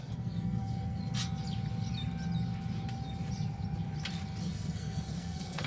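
Steady low hum of workshop machinery with a faint steady whine, broken by a few sharp clicks and a brief squeak near the end.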